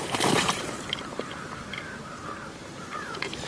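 Two short splashes and rustles as a hunter in waders reaches into shallow marsh water to pick up a shot duck, followed by faint distant bird calls.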